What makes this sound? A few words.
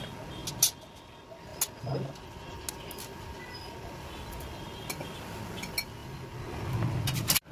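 angle grinder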